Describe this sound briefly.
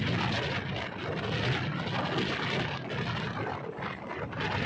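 Diesel multiple-unit passenger train running, heard on board: a steady rush and rumble of wheels on rails with frequent rattles and clicks.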